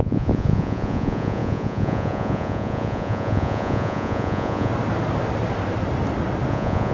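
Steady rushing noise of wind buffeting the microphone.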